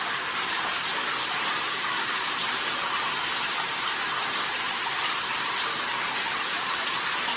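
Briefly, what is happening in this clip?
Running water, a steady even hiss with a faint low hum beneath it.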